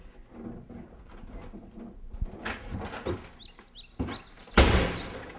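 Cabin door opening with scattered knocks and a few short high squeaks, then a loud bang about four and a half seconds in that dies away over half a second.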